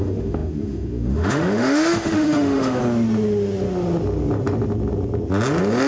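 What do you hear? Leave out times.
Hyundai Tiburon V6 engine free-revving through its existing, already non-stock exhaust, before the new full system is fitted. A rev is already falling as the clip begins.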